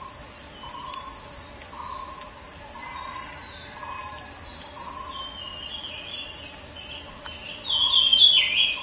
顏氏牧場, 埔里鎮桃米里 - In the morning
birds sound
Zoom H2n MS+XY
Puli Township, 水上巷28號